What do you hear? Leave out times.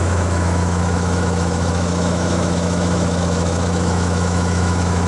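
Case tractor's engine running steadily as it pulls a four-bottom moldboard plow through the field, a constant low drone under plowing load.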